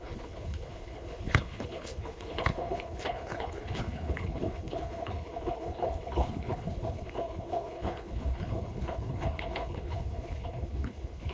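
Height-adjustment mechanism of a portable basketball hoop being worked to lower the rim to 7.25 ft: a steady mechanical whir with many small clicks.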